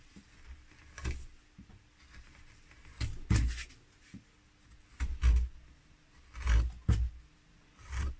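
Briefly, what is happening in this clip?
Hand chisel cutting into a rather splintery piece of linden wood.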